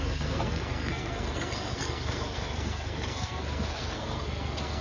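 Outdoor city street noise heard while walking: a steady low rumble of traffic mixed with wind on the microphone.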